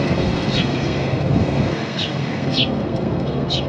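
Short, high chirps from a small bird, four of them about a second apart, over a steady low background hum.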